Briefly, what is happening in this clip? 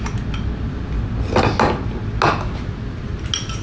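Metal spoon stirring a thick sauce in a ceramic bowl, clicking and scraping against the bowl.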